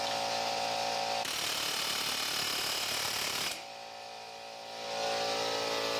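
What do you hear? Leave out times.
Pneumatic air hammer with a chisel bit hammering rapidly on a car's front hub bearing, working loose a bearing seized in the knuckle by rust.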